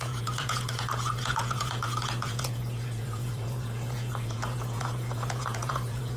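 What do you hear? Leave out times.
A spoon stirring a drink in a plastic cup.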